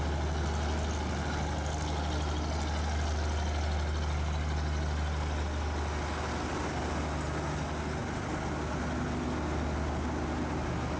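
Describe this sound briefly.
Heavy diesel engine of a Thai express train running steadily, a deep even hum with no change in pitch.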